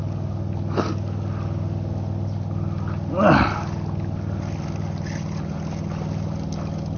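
Steady low engine drone, like a motorboat out on the lake, with a faint click about half a second in. About three seconds in, a short falling voice cry rises over it.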